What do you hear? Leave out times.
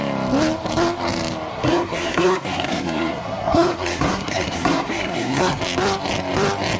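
C7 Corvette Grand Sport's 6.2 L LT1 V8, breathing through long-tube headers and a catless X-pipe, revved over and over from idle in quick blips, each rev rising and falling, with sharp crackles between them.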